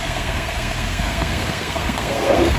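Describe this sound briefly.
Jeep Gladiator crawling slowly over a muddy, rocky trail, its engine running low and steady at a distance over a faint hiss.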